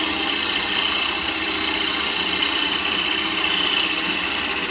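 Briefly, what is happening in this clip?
Bowl gouge cutting the outside of a spinning hardwood bowl blank on a wood lathe, a continuous scraping hiss of shavings being peeled off.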